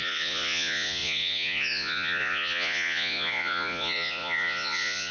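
White-rumped shamas singing in a dense, overlapping chorus of whistles, chirps and harsh notes, with a longer held whistle about halfway through.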